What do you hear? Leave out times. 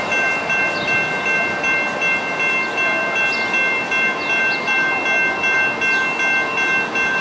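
A LYNX light-rail train running through a street grade crossing, its wheels rumbling past.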